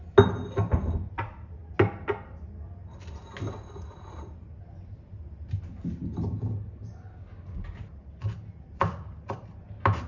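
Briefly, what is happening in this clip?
Kitchen prep sounds: scattered knocks and clinks as items are set down on a granite counter, two of them ringing briefly.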